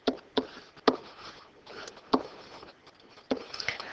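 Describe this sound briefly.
A few faint, light taps and scratches of a stylus on a tablet screen while handwriting numbers.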